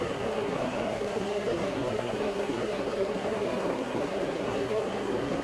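Steady machine hum with a constant mid-pitched whine, unchanging throughout.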